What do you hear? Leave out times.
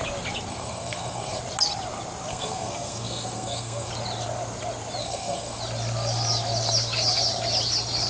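Wetland ambience: many birds calling and chirping over a dense, steady background chorus, with a high insect buzz that stops and starts.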